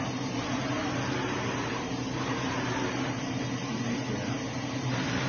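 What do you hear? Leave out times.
Doosan DNM 350/5AX five-axis CNC machining center running with a steady hum.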